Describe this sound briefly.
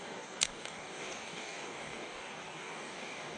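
Steady rushing of creek water.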